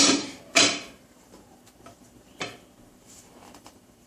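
An upturned metal saucepan full of cooked rice clattering onto a glass serving plate as the rice is turned out, followed by a sharp knock just under a second in and a lighter knock at about two and a half seconds.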